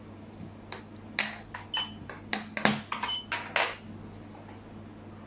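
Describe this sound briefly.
Xiangqi pieces clacking against each other and the board as a piece is picked up and set down: a quick run of about ten sharp clicks, some with a short ringing tone.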